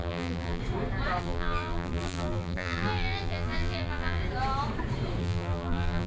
中山區中庄里, Taipei city - soundwalk
Walked across the park from convenience store, Traffic Sound, Binaural recordings, Zoom H4n+ Soundman OKM II
Taipei City, Taiwan, 15 February 2014